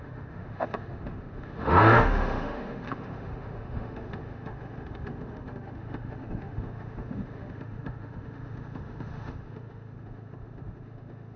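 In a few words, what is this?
paramotor engine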